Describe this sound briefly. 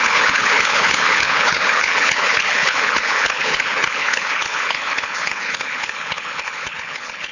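Audience applauding.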